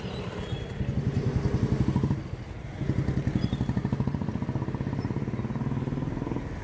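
Small motorcycle and scooter engines running close by in slow street traffic. Their fast, even beat swells twice, about half a second in and again from about two and a half seconds in, then eases off.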